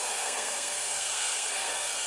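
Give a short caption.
Airbrush spraying a thin coat of paint: a steady hiss of air.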